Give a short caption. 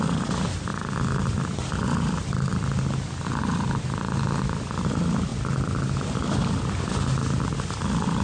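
Domestic cat purring faintly and steadily while being stroked, the purr swelling and fading with each breath in and out.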